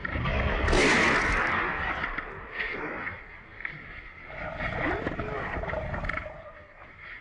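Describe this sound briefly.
Close-range commotion as a wild boar charges.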